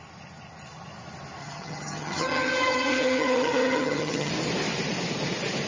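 WDG5 diesel locomotive approaching, its rumble growing steadily louder, then its horn sounding one long steady blast from about two and a half seconds in until a little past four seconds.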